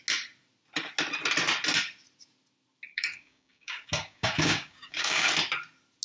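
Plastic clips clicking and clattering against the rim of a glass bowl as they are handled and clipped on, in a series of short rattling bursts.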